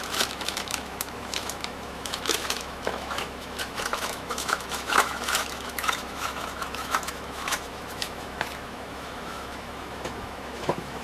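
Clear plastic packaging bag crinkling and rustling as it is handled, in many short, irregular crackles.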